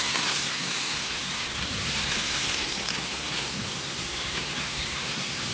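Bacon-wrapped stuffed chicken breasts sizzling steadily on a Blackstone flat-top griddle set to low heat as they are turned with metal tongs, with a light click about two and a half seconds in.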